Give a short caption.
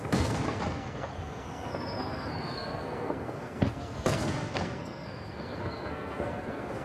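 Aerial firework shells bursting.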